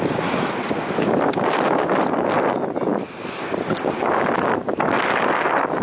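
Gusty wind buffeting the microphone: an uneven rushing noise that swells and falls, easing briefly a little past three seconds in.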